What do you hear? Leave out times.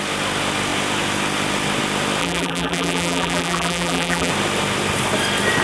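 Birds calling in short chirping phrases.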